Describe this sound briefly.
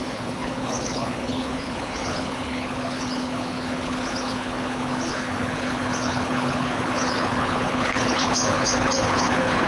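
Small birds chirping: repeated short, high calls over a steady low hum.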